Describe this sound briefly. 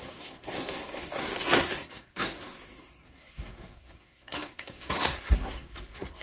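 Clear plastic bag rustling and crinkling in intermittent bursts as it is handled, with a few soft knocks.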